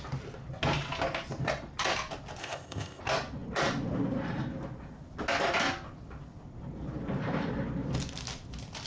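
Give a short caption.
Irregular clicks, taps and scrapes of an Upper Deck Premier hockey card box being handled and opened by hand.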